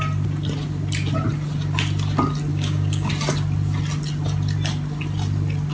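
Scattered light clicks and rustles of hands handling food: picking at roast duck meat, then rummaging through vegetables in a plastic colander. A steady low hum lies underneath.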